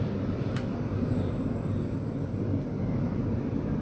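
Steady low background hum, with one faint click about three quarters of a second in.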